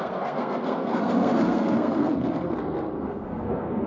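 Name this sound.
jet aircraft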